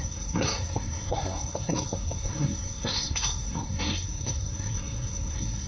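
Outdoor ambience: a steady high whine under scattered faint clicks and a few short, high rising chirps, the clearest pair a little over halfway through.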